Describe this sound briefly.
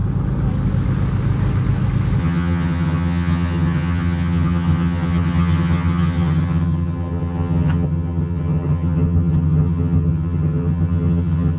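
Piston propeller aircraft engine running steadily: a North American T-28 Trojan's radial engine turning its propeller as it taxis.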